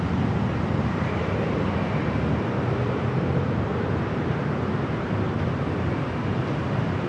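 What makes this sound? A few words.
road traffic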